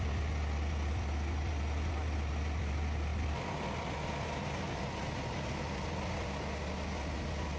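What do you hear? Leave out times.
Large log band sawmill machinery running with a steady low drone.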